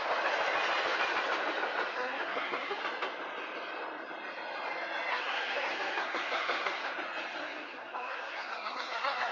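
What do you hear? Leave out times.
Double-stack intermodal container well cars of a freight train rolling past on steel wheels. The wheels make a steady rumble and clatter on the rails, swelling and easing in loudness as the cars go by.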